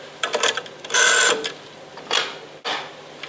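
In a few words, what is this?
telephone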